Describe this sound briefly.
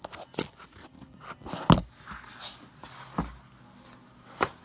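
Handling noise close to the microphone: a string of sharp knocks and clicks with some scraping.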